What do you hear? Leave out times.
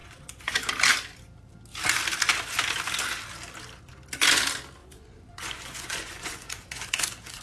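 Dry, oven-baked eggshells clattering and crackling against a plastic food processor bowl as they are dropped in by the handful, in several bursts.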